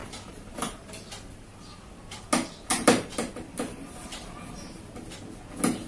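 Screwdriver clicking and tapping against screws and the metal chassis on the back of an LED TV being taken apart: scattered sharp clicks, with a quick cluster about midway and another click near the end.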